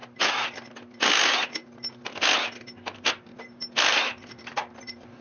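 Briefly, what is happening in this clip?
Cordless impact wrench running in a series of short bursts, spinning out the cylinder head bolts on a Detroit Diesel 3-53 two-stroke engine. A few scattered metal clicks from hand tools come first, and a steady low hum runs underneath.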